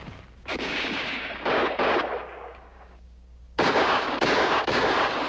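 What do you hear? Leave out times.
Battle gunfire: long bursts of machine-gun fire mixed with single rifle-type shots.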